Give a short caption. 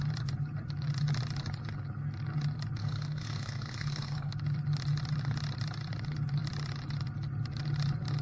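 Vehicle engine running with a steady low drone, and a rougher noise above it that swells and fades.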